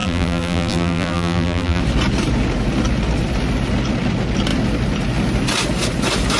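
Steady low rumble of a car cabin, with a few short sharp crackles and clicks about five and a half to six and a half seconds in.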